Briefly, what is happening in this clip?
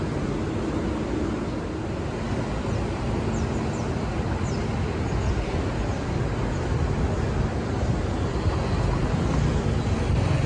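Steady city street traffic noise.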